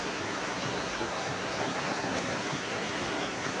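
Steady rush of river water pouring over a weir, an even hiss with no breaks.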